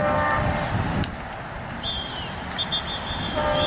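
A horn sounds with a steady, unwavering note that ends about half a second in and comes back briefly near the end. Under it runs a low rumble of wind on the microphone.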